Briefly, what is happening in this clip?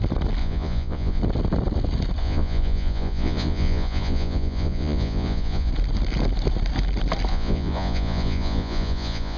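Mountain bike rolling along a dirt woodland trail, heard through a camera mounted on the seatpost: a steady rumble of the tyres and frame vibration, full of small rattles and knocks, with wind buffeting the microphone.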